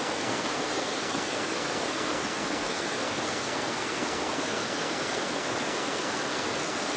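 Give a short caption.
Creek waterfall pouring over wide rock ledges: a loud, steady rush of falling water that never lets up.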